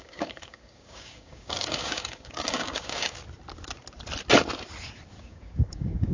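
Clear plastic bag crinkling in bursts as it is handled, with one sharp click in the middle. Wind buffets the microphone near the end.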